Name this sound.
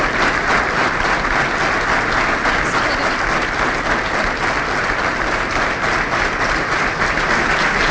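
audience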